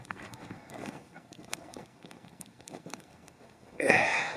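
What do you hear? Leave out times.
Small scattered clicks and handling noise as fingers work the plastic hand of a Hasbro Indiana Jones action figure around its tiny lantern accessory.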